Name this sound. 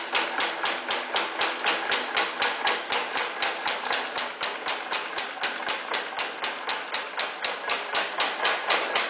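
punching press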